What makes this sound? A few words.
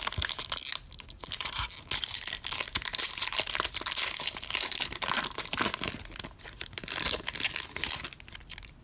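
card pack wrapper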